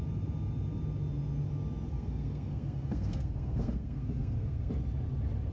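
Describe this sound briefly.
Cabin noise of an ATR 72-500's turboprop engines and propellers during landing.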